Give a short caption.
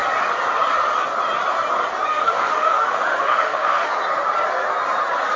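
A large flock of caged laying hens clucking and calling together in a steady, continuous din.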